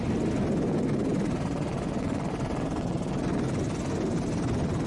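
Steady drone of a helicopter's engine and rotors in flight.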